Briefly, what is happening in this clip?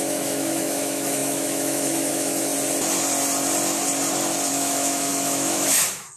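Electric pressure washer running with a steady hum as it drives water into a household supply pipe to purge an air lock.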